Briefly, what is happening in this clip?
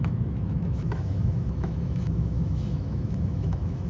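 Sticker sheets rustling and metal tweezers clicking and tapping as paper stickers are peeled off and pressed onto planner pages, in scattered short handling sounds over a steady low hum.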